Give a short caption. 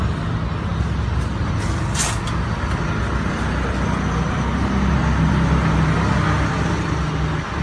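Steady low rumble of a running motor vehicle engine.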